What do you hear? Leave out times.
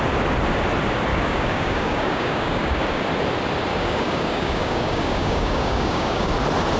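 Sea surf breaking and washing up a flat sandy beach: a steady rushing that slowly swells and eases as the waves come in. Wind buffets the microphone with a low rumble underneath.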